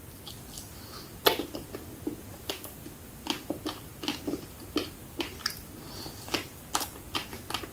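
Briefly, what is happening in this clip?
A person chewing a fresh fig: faint, irregular wet mouth clicks and smacks.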